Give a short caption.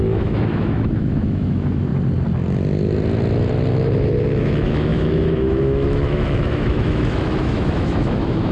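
Ohvale 110M mini GP bike engine recorded onboard, revving up under acceleration and falling off again into corners several times.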